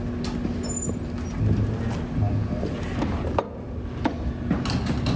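Footsteps and handling noise: scattered light knocks and clicks over a steady low room hum, as someone walks over to a planter row unit and takes hold of its seed meter.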